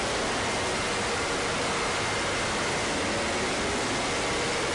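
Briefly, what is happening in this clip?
Very loud, heavily overdriven emergency alert alarm audio, distorted into a steady static-like roar, with a faint steady high tone buried in it.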